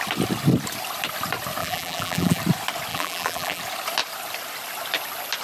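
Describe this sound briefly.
Feet splashing through shallow muddy water.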